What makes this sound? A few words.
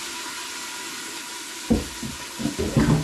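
frying meat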